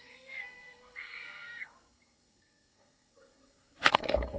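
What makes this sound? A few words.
splash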